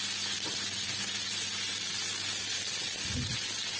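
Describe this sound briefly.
Chicken breast pieces frying in shallow oil in a pan: a steady sizzle.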